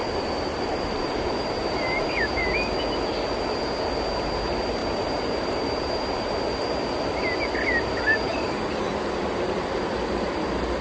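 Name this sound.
ambience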